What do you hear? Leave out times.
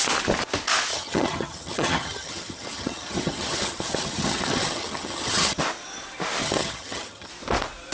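Close-up rustling of fabric and crinkling of plastic packaging as new pillows and bedding are unwrapped and handled, with scattered sharp crackles and taps.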